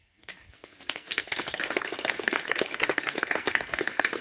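A sung note ends, and after about a second's pause an audience starts clapping. The applause builds up and carries on steadily.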